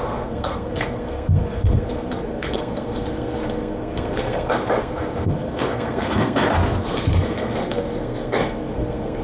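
Hands handling a baseball-card rack pack's plastic wrapper and the cards' plastic sleeves, with short crinkling rustles. Two dull thumps on the desk about one and a half seconds in are the loudest sounds, and a few lighter knocks follow later.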